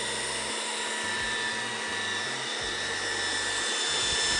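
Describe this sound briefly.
Trifo Lucy robot vacuum running on carpet: a steady motor whir with a constant high whine.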